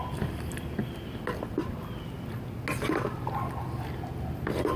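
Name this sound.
spoon and cup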